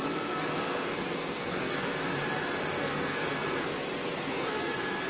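DMG DMU 50 T machining center's axis drives whining as the spindle head traverses: a high tone rises, holds for about one to two seconds and falls away, three times, over a steady hum of running machinery.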